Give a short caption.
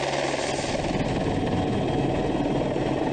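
Steady helicopter cabin noise in flight, heard from inside.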